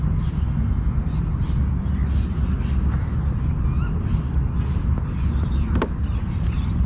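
Steady low rumble of wind on the microphone, with small birds chirping again and again in short high notes, and a single sharp click about five and a half seconds in.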